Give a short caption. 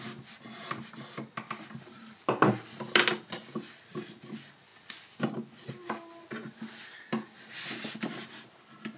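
Chisel paring shavings off a wooden spoon blank.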